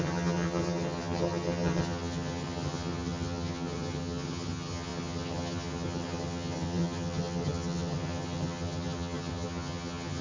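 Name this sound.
thunderstorm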